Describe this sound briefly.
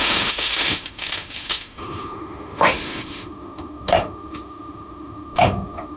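A plastic freezer bag crinkling and rustling as it is handled and taken out of a freezer drawer.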